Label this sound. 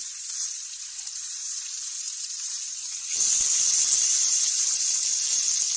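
frying food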